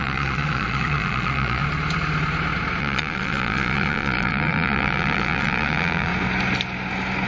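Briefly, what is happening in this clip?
Diesel engines running steadily.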